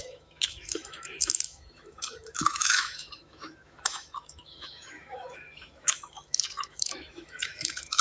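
Close-up chewing and crunching of crisp raw cabbage leaves, irregular sharp crackles with wet mouth sounds, and two louder crisp crunches about two and a half seconds in and near the end.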